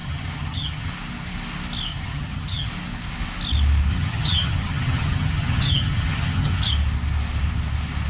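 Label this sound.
bird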